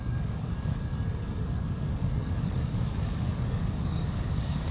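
Jet airliner engines running steadily in flight: a deep, even rumble with a faint high whine above it.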